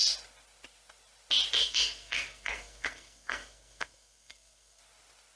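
Long fingernails tapping and clicking on the glass back of an iPhone 13 Pro Max: one tap, then a quick run of about nine taps over some two and a half seconds.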